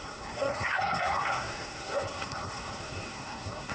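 Domestic fowl calling: a quick jumble of short calls about half a second in, then a couple of fainter single calls.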